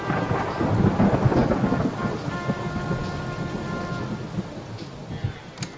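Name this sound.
thunderstorm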